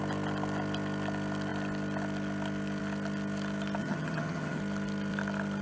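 Coffee machine's pump running with a steady hum while it dispenses coffee into a mug.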